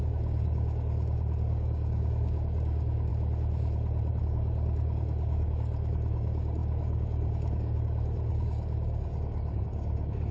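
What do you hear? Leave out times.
Single-engine light airplane's piston engine and propeller running at low taxi power, heard from the cockpit as a steady drone.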